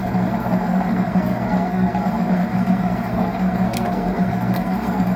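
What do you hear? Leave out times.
Steady low background hum, like a fan or appliance motor running in the room.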